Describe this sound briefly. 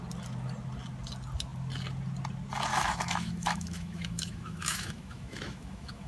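Close-up chewing of very crispy french fries.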